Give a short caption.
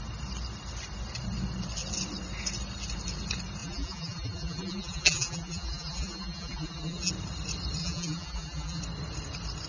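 Evening insect chorus trilling steadily at a high pitch without a break. Scattered through it are a few small clicks and knocks.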